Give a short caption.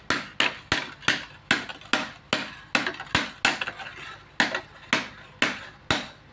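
Hand hammer striking a steel hoe blade, fitted with an old saw-blade edge, on an anvil.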